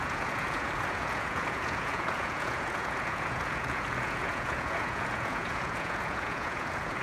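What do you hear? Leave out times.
An audience applauding.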